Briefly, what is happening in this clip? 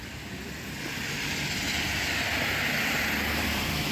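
A vehicle passing on the wet street: the hiss of tyres on wet asphalt.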